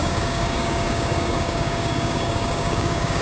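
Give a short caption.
Aircraft in flight: a steady low engine drone with a few faint steady whining tones above it.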